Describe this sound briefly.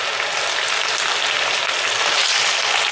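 Chicken wings sizzling in a sweet soy-and-sake sauce that is reducing to a glaze in a frying pan, with scattered pops.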